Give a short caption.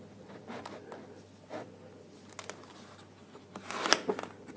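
Paper pages of a spiral-bound book being turned and handled: scattered rustles and swishes of paper.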